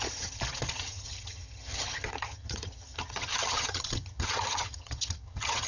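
Plastic wrapping on an Upper Deck hockey card box and its packs being torn open and crinkled by hand: irregular rustling with a few sharper rips.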